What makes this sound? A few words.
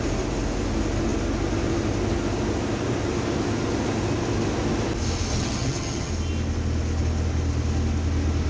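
bus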